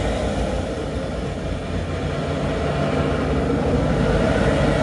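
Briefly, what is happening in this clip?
Road traffic passing: cars, motorbikes and three-wheeler auto-rickshaws going by one after another.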